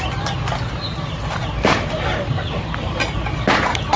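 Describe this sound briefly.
Free-range chickens clucking as they forage.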